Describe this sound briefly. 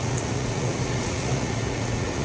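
Steady low hum and hiss of a supermarket's cooling equipment: air conditioning, drinks fridges and chest freezers running.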